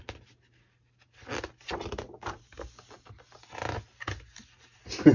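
Large glossy pages of a big hardback book being turned and smoothed flat by hand: soft rustling and sliding of paper. A short vocal sound near the end.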